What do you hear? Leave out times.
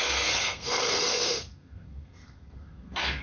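Forceful hissing breaths of a weightlifter bracing under a heavy barbell for a squat.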